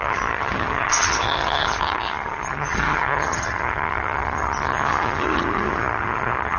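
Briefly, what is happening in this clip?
Small songbirds at backyard seed feeders chirping and calling, many short high notes and quick falling chirps throughout, over a steady background hiss.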